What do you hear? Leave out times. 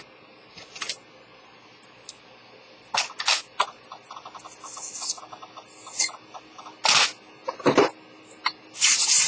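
Close-up handling noise of a metal pocket-watch case.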